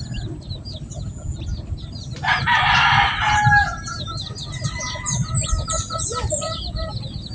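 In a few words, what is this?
rooster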